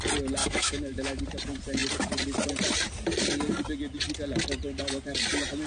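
Steel trowel scraping and tapping mortar along the top of a concrete-block wall, in short strokes, while people talk in the background.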